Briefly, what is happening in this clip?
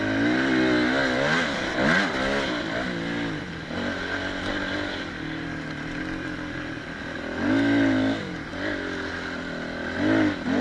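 Yamaha WR250 dirt bike engine being ridden.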